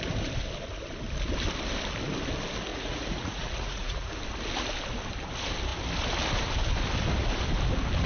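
Wind buffeting the microphone and water rushing past the hull of a small sailboat under way, growing a little louder near the end.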